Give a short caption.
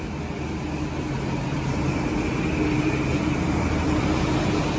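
A motor vehicle running.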